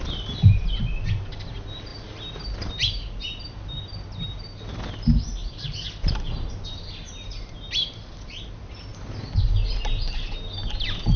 Sound effects > Animals
Subject : RAW ms recording next to a bird feeder. Date YMD : 2025 04 18 around 10 o clock. Location : Gergueil France. Hardware : Zoom H2n MS raw Weather : Processing : Trimmed and Normalized in Audacity. (To be processed into regular stereo) Notes : Facing west.